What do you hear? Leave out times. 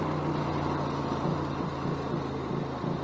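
Stock 224 cc single-cylinder go-kart engine running flat out at wide-open throttle during a speed run.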